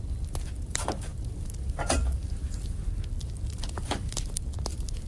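Scattered light clicks, taps and brief rustles of small objects being handled, over a steady low rumble.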